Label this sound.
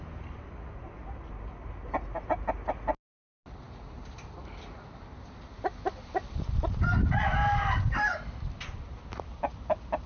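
rooster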